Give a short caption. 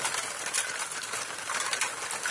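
Empty aluminium soda cans and crinkly plastic bottles clattering and rattling against each other and a plastic kiddie pool as puppies paw, nose and chew through them, a continuous dense jumble of small clicks and crackles.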